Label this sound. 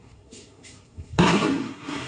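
water tap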